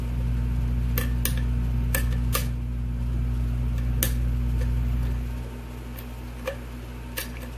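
Sharp metallic clicks of a lock pick and tension wrench working the pins of a Yale pin-tumbler cylinder, with the plug held in a deep false set; about eight scattered clicks. A low rumble underneath stops about two thirds of the way through.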